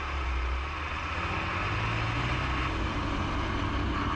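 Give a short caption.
Motorcycle idling at a traffic light.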